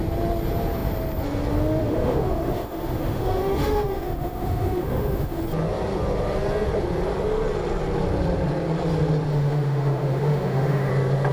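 Polaris Patriot Boost turbocharged 650 two-stroke snowmobile engine running at high revs, around 6,000 rpm, as the sled rides along a trail. Its pitch rises and falls with the throttle in the first half, then settles lower and steadier.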